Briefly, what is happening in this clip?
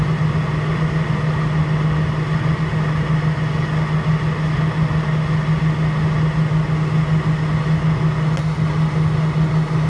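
Airbus A321 jet engines at low taxi thrust heard inside the cabin: a steady drone with a strong low hum and no spool-up.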